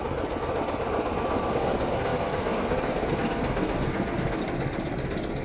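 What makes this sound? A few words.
diesel locomotive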